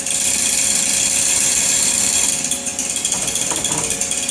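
Overhead hoist running as it lowers a bare engine block on its chain: a steady hiss with fine, rapid clicking that starts a moment in.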